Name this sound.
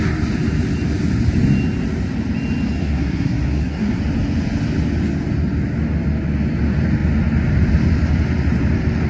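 forestry mulcher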